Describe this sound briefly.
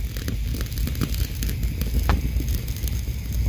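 Small wood fire crackling quietly.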